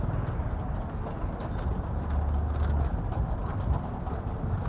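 Street traffic: vehicle engines running with a steady low rumble.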